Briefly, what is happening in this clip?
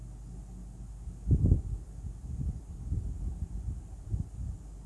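Pencil drawing on paper on a tabletop: irregular soft knocks and rubs of the pencil and hand against the paper and table over a low steady rumble.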